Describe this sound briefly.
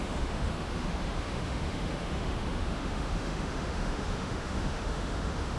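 A waterfall and the creek rapids below it rushing, a loud, even wash of water noise.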